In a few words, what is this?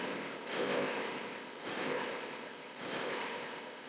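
insect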